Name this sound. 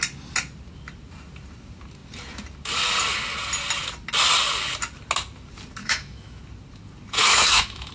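cordless drill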